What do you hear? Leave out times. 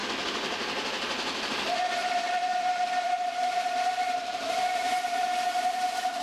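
Steam locomotive hauling a passenger train, its running and exhaust noise steady.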